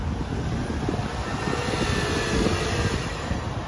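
City street traffic noise: a steady low rumble with a rushing sound that swells around the middle and eases off toward the end.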